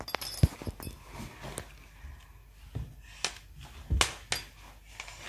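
A handful of scattered light taps and knocks, the loudest about four seconds in, as a cat paws and plays with a feather wand toy on a wooden floor beside a kitchen appliance.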